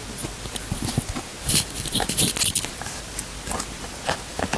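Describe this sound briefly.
Close handling noises at a microphone being brought to a glittery clear slime.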